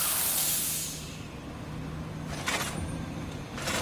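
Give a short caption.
Garbage truck's diesel engine running steadily while its automated side-loader arm lifts and tips a wheelie bin, with scattered knocks and clanks from the arm and bin.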